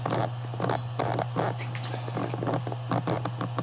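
A run of irregular light clicks and taps over a steady low hum.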